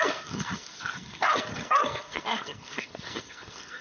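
A pet dog barking several times in quick succession, short sharp barks over the first three seconds, then a quieter stretch.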